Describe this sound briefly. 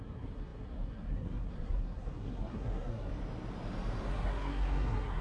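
Steady wind rumble on an action camera's microphone while cycling along a road, with a passenger van overtaking close by.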